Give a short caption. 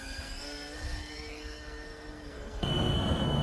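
Electric RC plane's motor and propeller whining in flight.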